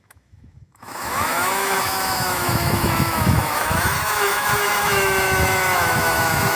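Kobalt chainsaw running under load from about half a second in, cutting low at the base of a cedar post, its pitch sagging slightly as it bites and then cutting off near the end. The chain is working against dirt and concrete at the post's foot, which dulls it.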